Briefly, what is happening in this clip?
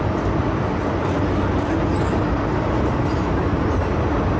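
MTR M-train metro car heard from inside while running at steady speed through a tunnel: a steady rumble of wheels on rail with tunnel noise and a faint steady hum.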